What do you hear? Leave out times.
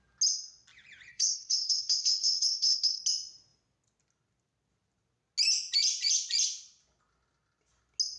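Lovebird calling in shrill, high chirping bursts with short pauses between, breaking into longer rapid chattering runs (ngekek) several times. These are challenge calls to a rival lovebird.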